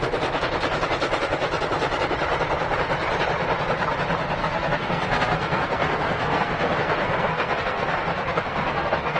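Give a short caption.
Great Western 57xx pannier tank steam locomotive working a goods train of hopper wagons past, its exhaust and wagon noise mixed into a loud, steady rushing noise.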